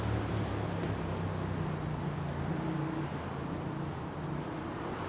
Soundscapes > Urban
20251024 EstacioLaCampana Cars Bike Humans Voices Stressful
Voices, Stressful, Cars, Humans, Bike